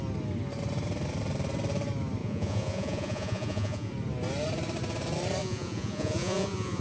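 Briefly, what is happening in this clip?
Modified Honda Vario drag scooter's single-cylinder engine running through an aftermarket slip-on exhaust.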